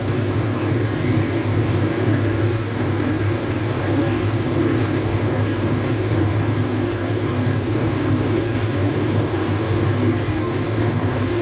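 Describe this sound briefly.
GMC CCKW army truck's straight-six petrol engine running on 98-octane unleaded, idling steadily.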